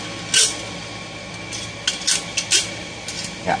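A few short metallic clicks and clinks of small parts being handled as a muffler bolt is fitted to a chainsaw. The two loudest come near the start, about half a second apart, with fainter ones later.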